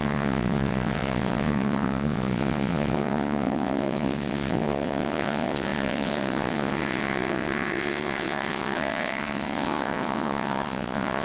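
Several autocross race cars' engines revving hard on a dirt track, their pitch rising and falling as the drivers accelerate and lift, over a steady hiss of engine and tyre noise.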